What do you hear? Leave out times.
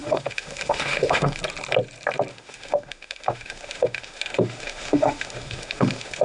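Underwater sound heard through a waterproof camera housing.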